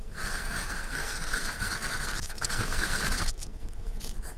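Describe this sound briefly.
Graphite pencil scratching on sketch paper in irregular strokes.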